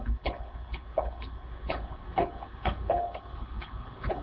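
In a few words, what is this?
clicks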